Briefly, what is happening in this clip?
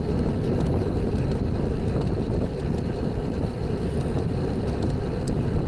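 Steady wind rush and tyre noise on the microphone of a camera mounted on a moving road bicycle, easing slightly as the bike slows, with a few faint clicks.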